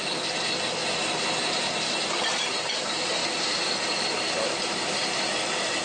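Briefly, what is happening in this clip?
Paper-interleaving and stacking machine running: a steady dense mechanical clatter from its drives and paper cutter.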